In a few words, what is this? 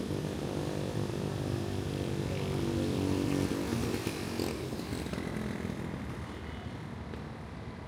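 vehicle engine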